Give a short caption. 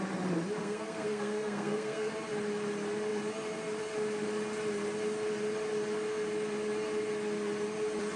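Countertop blender switched on, blending fruit pulp into juice.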